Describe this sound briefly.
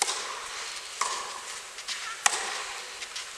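Tennis ball struck by rackets in a serve and rally on a clay court.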